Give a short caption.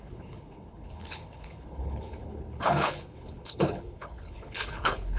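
Clear plastic wrapping film crinkling and crackling irregularly as it is handled and pulled off the machine.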